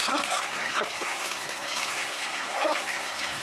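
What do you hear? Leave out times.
Domestic ducks dabbling and splashing in a muddy puddle, bills slapping and slurping at the water, with occasional short quacks over the steady run of water from a hose.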